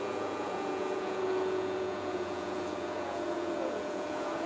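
Steady whirring hum of a JR 201 series electric train's running equipment, heard from on board, with several thin tones that slowly fall in pitch.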